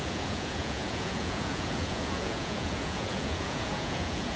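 Muddy mountain river in flood, swollen by heavy rain, rushing in a steady, loud whitewater rush.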